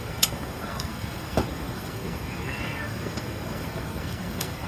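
A few sharp taps, then a short high-pitched animal call with a bending, falling pitch about two and a half seconds in, over a steady background hiss.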